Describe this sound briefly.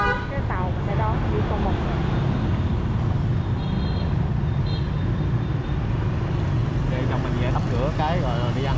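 Motor scooter riding through town traffic: a steady, heavy low rumble of engine and road noise.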